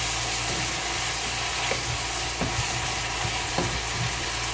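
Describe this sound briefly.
Masala sizzling as it fries in a nonstick wok over a gas flame. A spatula scrapes and taps against the pan a few times as it is stirred.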